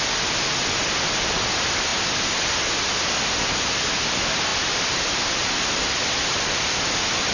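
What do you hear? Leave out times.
Loud, steady static hiss like white noise, unchanging throughout and covering all pitches; it takes the place of the soundtrack, a sign of a corrupted or broken audio track rather than anything in the room.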